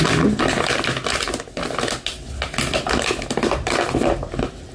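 A paper coffee bag crinkling and crackling as its top is folded and rolled down to close it, with a single sharp tap near the end.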